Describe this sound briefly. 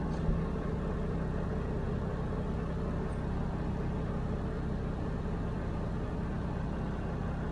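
Diesel truck engine idling steadily with a constant low hum.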